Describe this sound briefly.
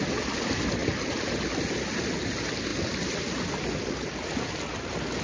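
Water rushing and splashing along the hull as a small tri-hull boat's bow pushes through the water under way, with a low rumble beneath.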